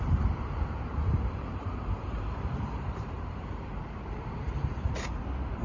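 Low, uneven outdoor rumble, with a single sharp click about four and a half seconds in.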